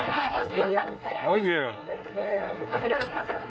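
Several young men talking over one another and exclaiming excitedly, with one voice sliding down in pitch about one and a half seconds in.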